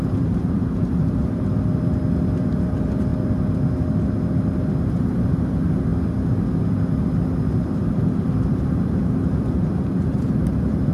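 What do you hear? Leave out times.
Cabin noise inside an Embraer E175 airliner in flight: the steady rush of its GE CF34 turbofan engines and the airflow, with a low hum running through it.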